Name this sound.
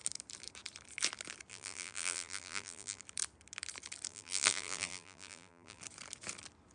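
foil wrapper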